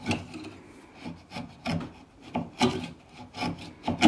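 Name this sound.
file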